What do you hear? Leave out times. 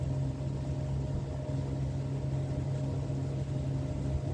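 Boat motor running steadily as the boat cruises over open water, a constant low drone over a steady hiss.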